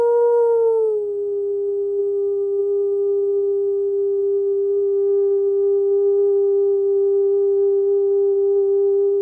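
A sustained, nearly pure sound-healing tone that steps down slightly in pitch about a second in, then holds steady with faint overtones.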